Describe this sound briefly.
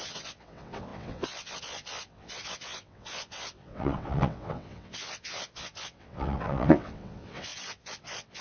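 Repeated short bursts of hissing spray from a finish sprayer coating wooden box parts.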